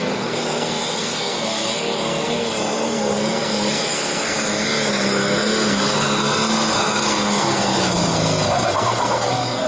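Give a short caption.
Super stock pulling tractor's turbocharged diesel engine revving up at the launch and held at high revs under full load while dragging the sled.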